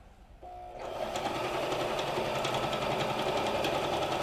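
Elna 220 sewing machine starting up about half a second in, then from about a second in running steadily at speed with a rapid, even stroke as the needle sews through ten layers of denim without slowing.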